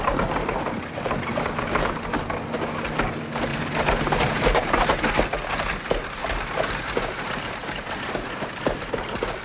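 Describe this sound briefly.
A one-horse buggy on the move: the horse's hooves clopping and the wooden-spoked wheels rattling in a dense, busy clatter.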